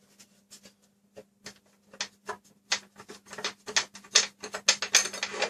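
Gloved hands working at the metal drive cage of a PC case: a run of irregular clicks, taps and rubbing, sparse at first and busier from about one and a half seconds in.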